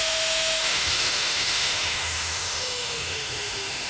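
Angle grinder with its disc against a mill's grinding stone, cutting a V-shaped mark into it, with a steady whine and hiss. About two seconds in it is switched off, and its whine falls in pitch as the disc spins down.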